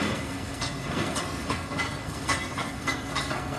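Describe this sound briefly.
Busy welding shop.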